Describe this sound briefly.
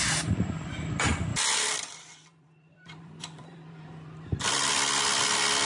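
Scattered metal clanks, knocks and scrapes from hand work on a rusty walking tractor's frame, tines and gearbox.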